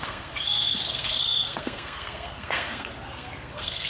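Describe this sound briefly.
Birds calling.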